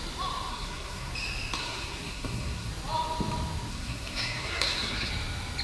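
Badminton play on several courts of a large hall: players' shoes squeaking repeatedly on the court mats, with a few faint racket strikes on the shuttlecock, over a low hall rumble.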